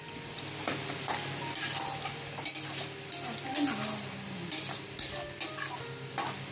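Spatula stirring a simmering curry in a stainless-steel kadai, scraping and knocking against the pan a dozen or so times at an uneven pace over a light sizzle.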